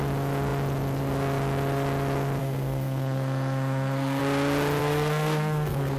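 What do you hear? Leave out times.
Sports car engine heard from an onboard camera while lapping a race track, running at a fairly steady pitch with small dips and rises.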